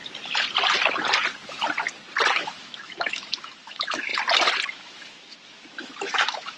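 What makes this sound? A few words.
water splashing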